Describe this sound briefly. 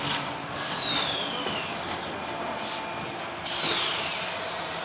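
Concrete pan mixers and tile-press machinery running steadily, mixing damp terrazzo concrete mix with a constant machine hum.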